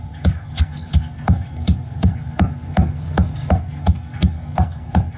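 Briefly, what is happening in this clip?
Wooden pestle pounding sliced lemongrass in a stone mortar.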